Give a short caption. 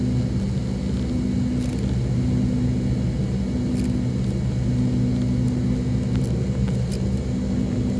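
Jet airliner cabin noise during the climb after takeoff.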